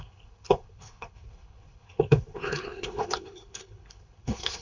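Paper craft materials handled on a tabletop: a few light knocks and taps, with a stretch of rubbing on paper about halfway through.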